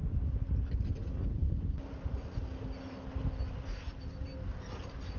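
A tracked hydraulic excavator at work: a low diesel engine rumble with a steady whine, joined by a second, higher whine about three and a half seconds in, and a few creaks and clanks.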